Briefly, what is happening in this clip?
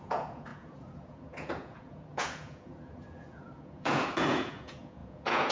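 Hand staple gun firing staples through upholstery fabric into the bed base: about a dozen sharp snaps at irregular intervals, several coming in quick pairs or threes.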